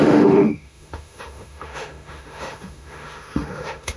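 A ceramic mug slid across a wooden sideboard top: a brief scrape lasting under a second at the start, followed by faint rustles and small knocks.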